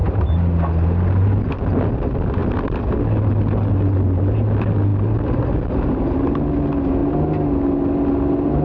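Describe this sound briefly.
Nissan Skyline rally car's engine, heard from inside the car: a low engine note with a few steps in pitch early on.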